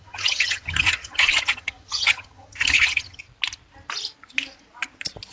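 Water from the open end of a garden hose splashing and spattering onto wet paving tiles, in uneven bursts as the hose is moved.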